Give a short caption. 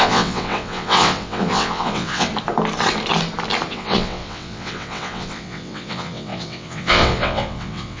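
A ladle stirring thick sweet pongal in a pressure cooker pot.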